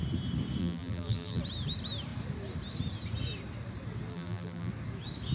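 A small bird chirping: a quick run of short arched high chirps about a second in, and a shorter run near the end, over a steady low background rumble.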